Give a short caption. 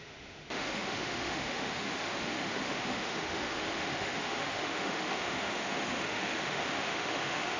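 Mountain stream rushing over rocks.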